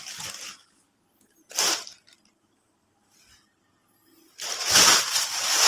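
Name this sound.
plastic bag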